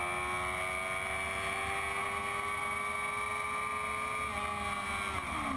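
Stock 2004 Honda CBR600RR's inline-four engine running hard along a straight, heard from on board with wind rushing past. Its pitch climbs slowly, then dips and comes back up once near the end.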